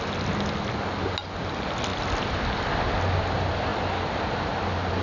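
Steady wash of sea surf, with one sharp click of metal tongs against a stainless steel frying pan about a second in.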